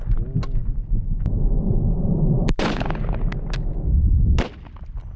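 AR-15 rifle fired in single shots: three loud cracks a few seconds apart, plus a fainter crack, with lighter metallic clinks between them.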